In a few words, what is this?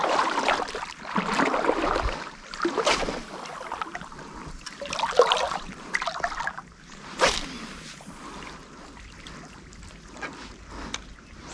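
wading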